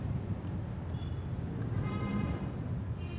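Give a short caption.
Steady road traffic noise, with a few short horn toots.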